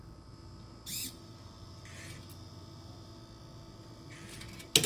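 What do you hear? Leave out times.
Marble sorter machine running.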